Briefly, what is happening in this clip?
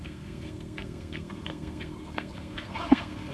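Sand avalanching down a dune under running feet, giving a steady low booming drone (singing sand), with a quick patter of footfalls.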